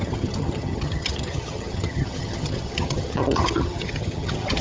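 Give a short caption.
Metal skewers loaded with chicken wings clinking and knocking as they are laid side by side across a charcoal grill, with scattered small clicks and a faint crackle and sizzle from the hot coals.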